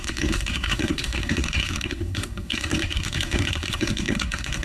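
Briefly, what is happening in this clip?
Continuous fast typing on a KTEC Daisy 40% mechanical keyboard with stock, unlubed Kailh Pro Purple tactile switches, EnjoyPBT keycaps and an Acclive top-mount case with a 3 mm acrylic bottom: a dense run of key clicks broken by a few short pauses.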